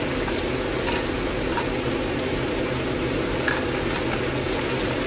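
Pork belly adobo bubbling steadily in a pan of soy and oyster sauce, with a few faint pops.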